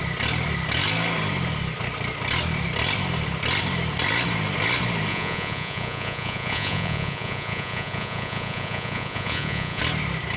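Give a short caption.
Isuzu TFR pickup's exhaust, its pipe ending just ahead of the rear axle.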